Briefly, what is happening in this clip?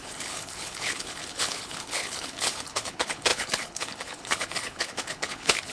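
Thin plastic disposable gloves crinkling and raw minced meat squishing as hands knead and shape hamburg steak patties in a glass bowl.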